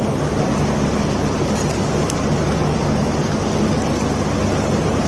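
Steady low machinery hum with an even rushing noise: the background drone of a large industrial hall's equipment.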